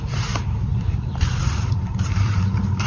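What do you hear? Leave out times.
Gloved hands working potting soil and a flowering plant into a planter: soft scraping and rustling with a few sharp clicks, over a steady low hum.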